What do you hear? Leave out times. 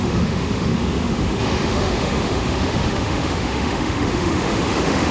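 Heavy surf breaking over rocks and washing up the sand.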